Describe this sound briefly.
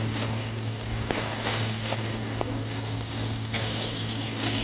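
Small birds singing in the background.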